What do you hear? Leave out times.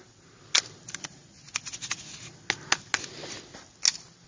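Mud- and sand-caked Beretta 92FS pistol being worked by hand: sharp metallic clicks and clacks of the slide and action.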